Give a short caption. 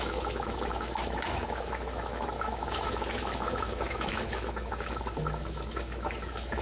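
Rib broth simmering and bubbling in an open aluminium pressure cooker.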